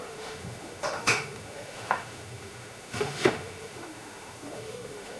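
A handful of short, light clatters of metal pots and kitchen utensils being handled, spread unevenly over a few seconds, with two louder knocks among them.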